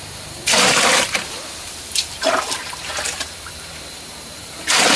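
Goat consommé being scooped from a pot with a metal dipper and poured out, splashing. There is a pour about a second in, smaller splashes in the middle and another pour near the end.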